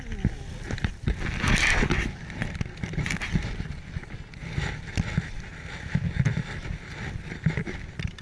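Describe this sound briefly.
Skis scraping and hissing over packed snow during a downhill run, with rushing noise and scattered knocks.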